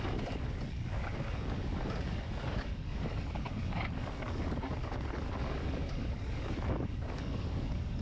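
Wind rushing over the microphone and mountain bike tyres rolling fast over a dry dirt trail, steady and loud throughout, with a few short knocks as the bike hits bumps.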